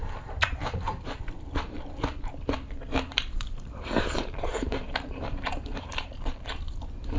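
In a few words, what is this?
chewing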